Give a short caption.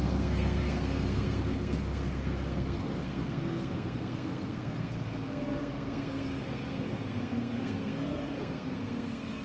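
Cabin sound of a LiAZ 5292.67 city bus on the move: engine and road noise with a steady hum.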